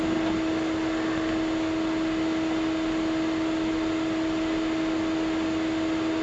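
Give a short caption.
Epson CW-6000A printer's cooling fans running: a steady whine over rushing air.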